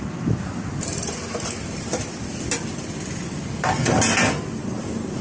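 Sheet-metal top cover of an LG DVD player being worked loose and lifted off: scattered light clicks and metal clinks, with a louder clatter about four seconds in, over a steady background hiss.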